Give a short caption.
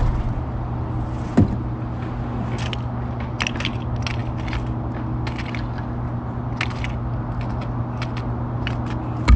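Steller's jay pecking and rummaging among sunflower seeds on a wooden feeder platform: a scatter of sharp taps and scrapes with a few louder knocks, over a steady low hum.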